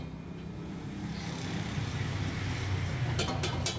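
Gas welding torch flame running steadily while welding an exhaust straight pipe: a low rumble with a hiss that swells in the middle.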